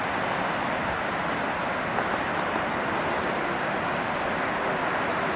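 Steady, even rushing outdoor noise with no distinct events, and a few faint high chirps above it.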